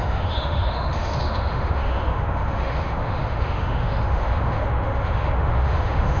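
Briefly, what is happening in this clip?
Steady low outdoor rumble and hiss, with small birds chirping on and off throughout.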